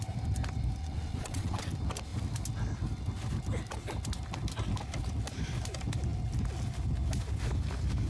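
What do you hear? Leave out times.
Jungle scene from a film soundtrack: a heavy low rumble under crackling, snapping and thudding.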